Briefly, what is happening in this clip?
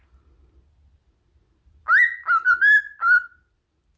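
A cockatiel vocalising: two short bursts of scratchy chatter.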